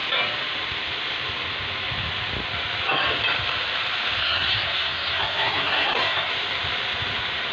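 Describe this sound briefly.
Fern shoots stir-frying in a wok: a steady sizzle.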